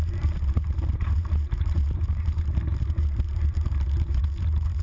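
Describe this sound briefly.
Mountain bike rolling fast down a rough dirt trail, heard through a handlebar-mounted GoPro Hero: a loud, steady low rumble of wind and vibration with constant rattles and knocks from the bumpy ground.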